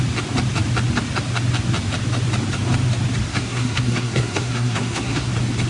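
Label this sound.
felting needle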